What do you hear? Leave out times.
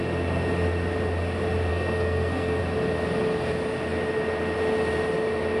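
Airbus A320neo airliner's jet engines running at taxi power, a steady whine over a low hum.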